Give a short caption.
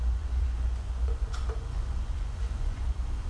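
A few sharp clicks and taps from a test light and wiring being handled in a motorcycle's open headlight bucket, over a steady low hum.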